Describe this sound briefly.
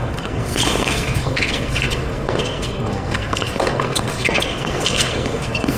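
Tennis rally on a hard court.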